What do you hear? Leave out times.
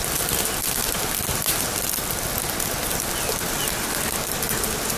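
Charcoal and wood fire crackling in a clay brazier, with scattered sharp pops.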